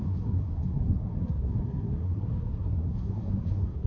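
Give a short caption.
Car driving along a narrow winding paved road, heard from inside the cabin: a steady low rumble of engine and tyres.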